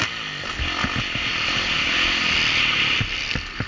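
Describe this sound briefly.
Kawasaki motocross bike's engine at racing load, revving up and dropping off again and again through the gears, picked up by a helmet-mounted camera. Sharp knocks and clatter from the bike over the track's bumps come through repeatedly.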